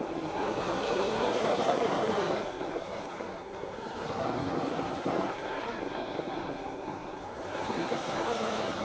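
Small waves breaking and washing up a shingle beach, the surf swelling and easing every few seconds.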